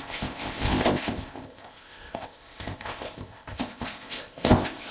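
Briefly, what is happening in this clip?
Cardboard boxes scraping and rustling as an inner box is worked out of a shipping carton, with scattered knocks.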